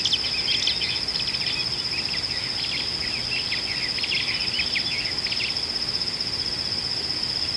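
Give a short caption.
Bush ambience: a steady, high-pitched insect trill.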